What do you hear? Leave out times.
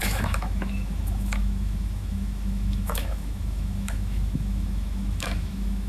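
Scattered sharp plastic clicks and knocks from a three-tier plastic ball-track cat toy as a kitten paws at it and the balls knock in the track.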